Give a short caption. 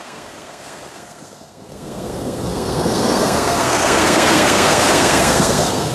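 Rushing ocean-surf sound, a wash of noise without any tone, under the intro logo.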